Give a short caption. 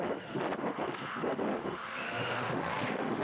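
Nissan 240SX with a turbocharged KA24 engine drifting.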